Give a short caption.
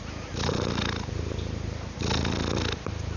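Domestic cat purring steadily.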